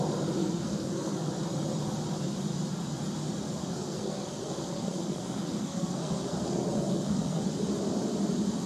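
Steady background rumble with an even high hiss above it.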